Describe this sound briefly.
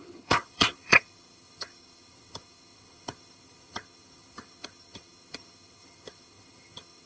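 Hand claps demonstrating a changed beat.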